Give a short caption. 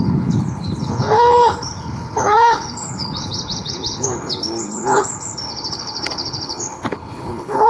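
Canada geese honking.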